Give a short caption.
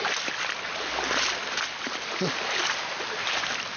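Wellington boots wading through floodwater on a road, with an irregular splash at each step over a steady hiss of water.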